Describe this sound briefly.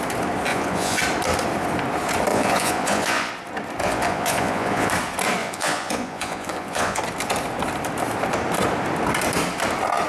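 Irregular plastic clicks, knocks and rattles as the frame of a 2019-on Chevy Silverado/GMC Sierra side-mirror housing is handled and worked loose by hand.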